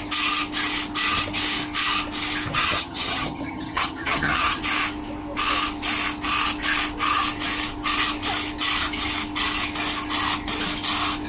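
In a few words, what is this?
hand saw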